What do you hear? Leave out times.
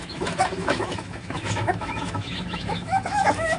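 A litter of pitbull puppies whining and yelping in many short, wavering high cries.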